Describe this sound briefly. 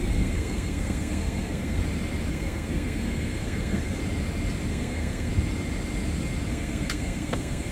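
Steady low rumble with a thin, steady high whine inside the cabin of a Boeing 777-300ER airliner during pushback.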